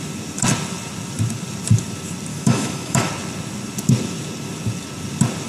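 Computer mouse clicking: irregular single clicks, about nine of them, spaced roughly half a second to a second apart.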